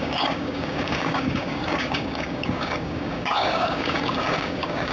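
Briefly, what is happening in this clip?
Person chewing a mouthful of popcorn: quiet, irregular crunching.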